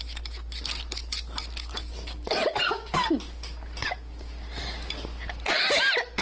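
A woman chewing with small wet mouth clicks, then coughing hard twice, about two seconds in and again near the end, with a voiced catch after each. The second cough is the loudest.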